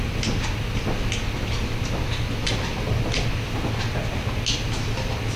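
Computer keyboard keys clicking sparsely and at irregular intervals, over a steady low room hum.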